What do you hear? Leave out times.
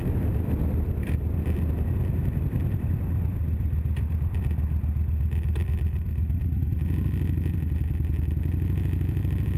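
2012 Victory Vegas 8-Ball's V-twin engine running steadily while riding, heard with wind noise on a handlebar-mounted camera's microphone.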